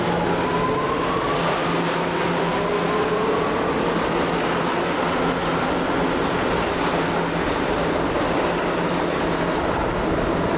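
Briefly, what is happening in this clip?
Kawasaki R211A subway train pulling out and accelerating away: the whine of its traction motors rises in pitch over a steady rumble and rattle of wheels on rail, which carries on as the train runs into the tunnel.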